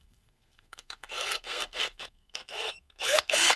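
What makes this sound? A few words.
electric drill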